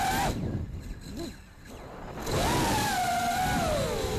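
Quadcopter's four 2205 brushless motors on 5045 tri-blade props whining, then cut to near idle about half a second in as the throttle is chopped, with one brief blip. After about two seconds they spin back up, the whine falling and rising in pitch with the throttle.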